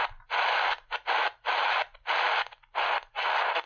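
Medium-wave static hiss from a Tecsun PL-380 portable radio's speaker, chopped into about seven short bursts with silent gaps, roughly two a second, as the tuning knob is turned step by step through empty channels. The gaps are the radio's DSP chip muting on each tuning step.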